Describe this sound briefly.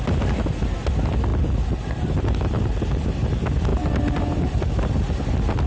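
Indian Railways EMU suburban train running at speed, heard from an open doorway of the coach: a steady rumble and clatter of wheels on rail, with wind rushing over the microphone.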